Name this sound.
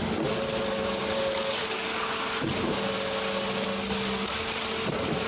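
concrete pump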